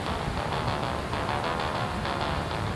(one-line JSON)
{"title": "Washington Park, South Doctor Martin Luther King Junior Drive, Chicago, IL, USA - In Washington Park with Sequencer", "date": "2012-11-05 02:30:00", "description": "Recorded with in ear binaural microphones Washington park while using sequencer app for smart phone", "latitude": "41.79", "longitude": "-87.61", "altitude": "185", "timezone": "America/Chicago"}